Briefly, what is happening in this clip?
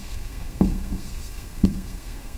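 Marker pen writing on a whiteboard: several short taps and strokes, unevenly spaced, as letters and dots are put down.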